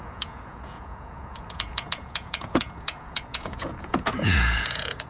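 Hand crimping tool squeezing a butt connector onto 12-gauge wire: a run of quick clicks, about five a second, starting about one and a half seconds in, then a louder burst of noise near the end.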